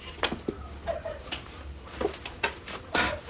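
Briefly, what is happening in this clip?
Scattered clicks, taps and knocks of a padded seat being fitted onto a painted steel moped frame.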